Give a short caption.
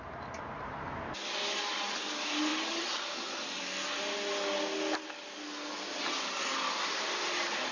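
A few light metallic clicks of wheel nuts being handled as they are threaded on by hand.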